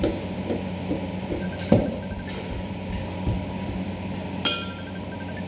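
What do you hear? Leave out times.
Wooden pestle pounding inside a stainless steel pot.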